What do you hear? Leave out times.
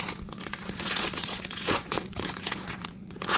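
Crinkling plastic wrapper of a Topps baseball card pack being handled and torn open, a dense run of sharp crackles.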